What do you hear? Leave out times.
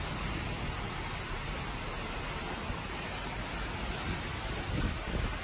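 Heavy rain: a steady hiss.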